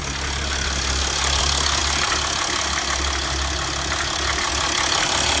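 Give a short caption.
Mercedes-Benz E-Class (W211) engine idling steadily.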